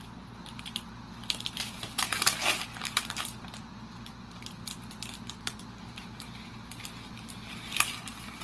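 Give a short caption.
Hobby knife cutting thin balsa wing parts loose from the kit sheet: soft scratching and rustling of the light wood as it is handled.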